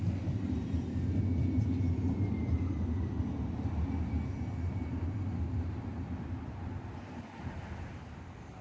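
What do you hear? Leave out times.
Supercapacitor trams running past on street track amid road traffic.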